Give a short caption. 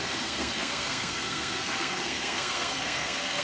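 Robot vacuum cleaner running, a steady even noise.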